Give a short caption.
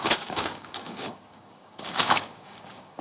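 Handling noise on a phone's microphone.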